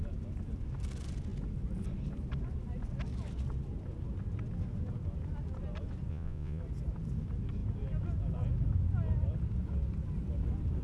berlin, tempelhof airport - sunday ambience
warm late october sunday, ambience at former tempelhof airport. people enjoy the huge empty space within the city area. bikes, surfer, kites, pedestrians.
recorded at high levels, to catch the various deep drones in the air at this place.
Berlin, Germany, 30 October 2011